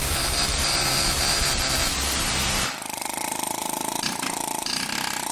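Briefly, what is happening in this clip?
Pneumatic air chisel with a pointed tip hammering on a steel upper control arm, punching out the ground-down rivets of the factory ball joint. It runs steadily.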